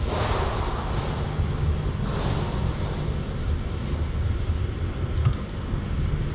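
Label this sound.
robot gripper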